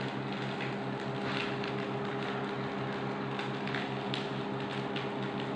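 Steady electrical appliance hum made of several held tones, with a low buzz that pulses rapidly. A few faint light clicks sound over it.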